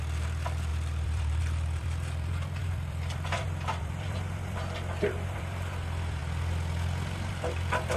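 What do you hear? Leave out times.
Vintage Allis-Chalmers tractor's four-cylinder engine running steadily, with occasional sharp metallic clanks.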